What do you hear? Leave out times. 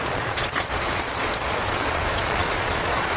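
Small birds chirping and calling over a steady outdoor hiss: quick series of short, high chirps and trills.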